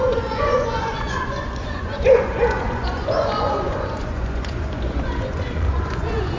Roma, IT, Parco Villa Torlonia - At dawn
At dawn in the park of Villa Torlonia in Rome: ranting blackbirds, dogs, joggers, children, a small babbling well, a plane approaching Roma Ciampino... Tascam RD-2d, internal mics.
11 October, 19:00